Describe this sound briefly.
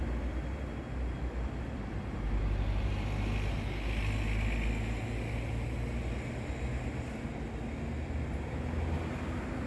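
Road traffic running steadily.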